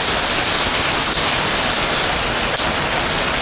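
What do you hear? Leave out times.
Steady rain falling on garden foliage: a constant hiss with many single drops tapping close by.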